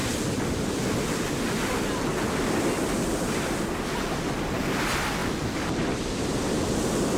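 Sea waves washing onto a pebble beach, with strong wind buffeting the microphone in a steady low rumble. The hiss of breaking surf swells just after the start and again around four and a half seconds in.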